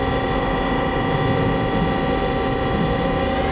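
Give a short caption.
Spindle of an AWEA BL-2018FM CNC horizontal boring mill (30 hp, CAT-50) running with a steady whine.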